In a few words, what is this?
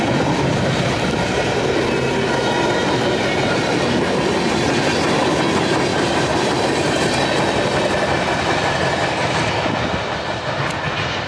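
freight train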